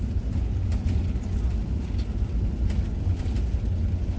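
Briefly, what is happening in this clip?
Inside the cabin of a moving intercity coach: engine and road noise as a steady low rumble, with faint rattles.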